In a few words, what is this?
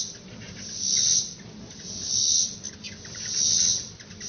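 insects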